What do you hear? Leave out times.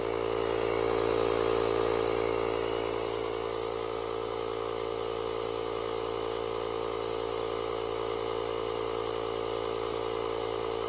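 JFEGWO 6000A jump starter's built-in 12-volt air compressor running steadily as it inflates a tire.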